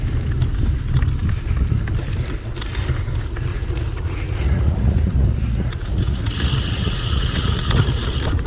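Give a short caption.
Wind buffeting a GoPro action camera's microphone on a cyclocross bike being raced over rough ground, with a constant low rumble and frequent knocks and rattles.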